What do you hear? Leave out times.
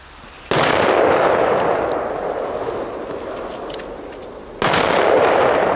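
Five firecrackers exploding one after another at uneven intervals.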